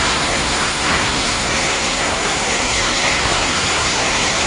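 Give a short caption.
Flux-cored arc welding (FCAW) arc running steadily, a loud even hiss as the wire is welded into a vertical/overhead steel joint.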